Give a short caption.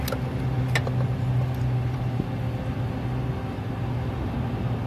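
Vehicle engine idling steadily, a low even hum, with a few light metallic clicks over it.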